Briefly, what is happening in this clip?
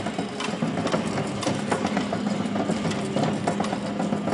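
A ball rolling over small rails in a mechanical moving-figure display, making a rapid, continuous knocking and drumming clatter over a steady low hum.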